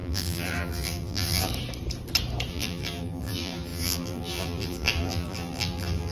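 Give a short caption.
Baby prehensile-tailed porcupine chewing corn off the cob close to the microphone: an irregular run of small crunches and clicks as it bites and grinds the kernels, over a steady low hum.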